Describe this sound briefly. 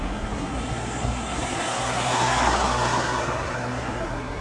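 The four CFM56 jet engines of an Airbus A340-300 running at takeoff power as the airliner rolls away down the runway.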